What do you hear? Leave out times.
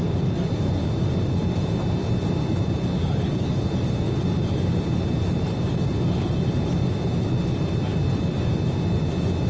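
Steady roar of a Boeing 787-9 airliner's cabin on final approach, heard from inside the cabin.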